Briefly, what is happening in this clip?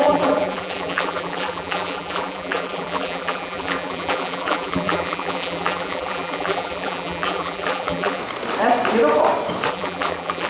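A horse's hooves at a walk on soft arena dirt: a steady run of muffled footfalls, with a few faint voices now and then.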